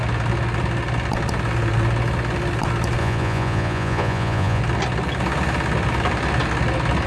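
Diesel engine of a JCB 3DX backhoe loader running steadily as it digs soil and swings the bucket to load a trailer. Two sharp knocks come about a second in and again about two and a half seconds in.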